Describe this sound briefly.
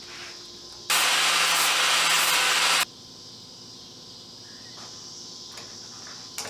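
Metal fabrication with a MIG welder: several short bursts of welding crackle, each starting and stopping sharply.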